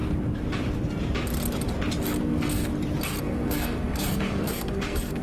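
Ratchet wrench being cranked on the nut of a homemade bearing puller, with short bursts of ratchet clicks about twice a second. It is pressing the old cutless bearing out of a sailboat's propeller-shaft strut. A steady low hum runs underneath.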